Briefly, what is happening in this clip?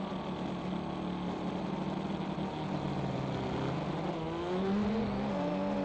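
Brushless motors and propellers of a scratch-built Whaka Battle-H FPV quadcopter, heard from on board, buzzing steadily in flight. The pitch shifts with throttle.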